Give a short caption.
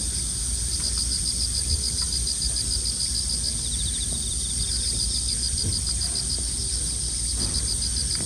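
Insects singing in summer grass. One gives a continuous high-pitched buzz.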